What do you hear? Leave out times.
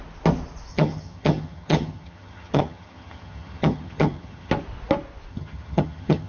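Hammer blows on timber framing.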